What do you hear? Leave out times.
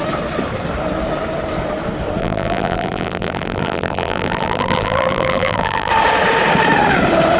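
Pro Boat Blackjack 42 RC catamaran's electric motor whining on 8S power. Its pitch rises and falls in three long sweeps as it speeds up and backs off, over a steady low rushing noise.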